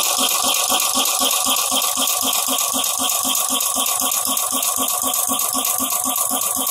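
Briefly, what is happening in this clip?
Industrial sewing machine running steadily to drive its bobbin winder, filling a bobbin with thread: a quiet, even mechanical hum with a fast regular pulse and a faint steady whine.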